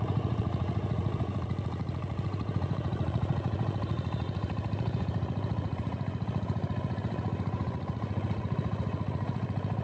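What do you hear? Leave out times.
Two-wheel power tiller's single-cylinder diesel engine running steadily while the machine is worked through a field.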